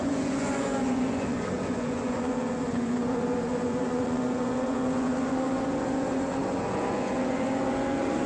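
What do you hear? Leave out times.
Kawasaki ZX-6R 636 inline-four sport-bike engine running at highway speed, its pitch drifting slowly up and down with the throttle, over steady wind rush on the microphone.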